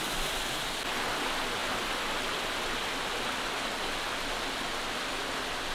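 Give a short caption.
Steady, loud rushing water from a creek or falls beside the walking track.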